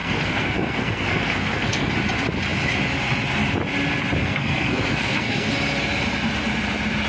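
Diesel engines of two tracked hydraulic excavators, a Kobelco SK200 and a Hitachi, running hard at close range while they work, with a few short metallic knocks.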